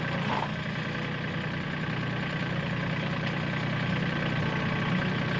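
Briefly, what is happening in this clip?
Mahindra compact tractor's diesel engine running steadily while it works its front loader into a manure pile.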